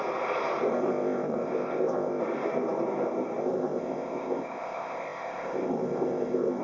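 Airbus A340-300's four CFM56 jet engines running as the airliner taxis away, heard as a steady rushing noise that swells and eases slightly.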